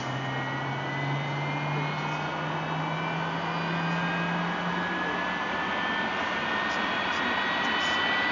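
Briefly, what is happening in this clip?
Airbus A330-202 jet engine spooling up at start during pushback: a whine that climbs slowly and steadily in pitch over a roar that grows louder throughout.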